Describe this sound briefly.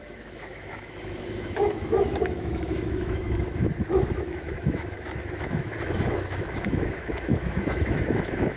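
Bicycle rolling over rough concrete lanes.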